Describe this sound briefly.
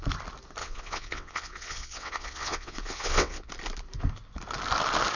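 Foil wrapper of a Bowman Draft baseball card pack crinkling and tearing as it is pulled open by hand.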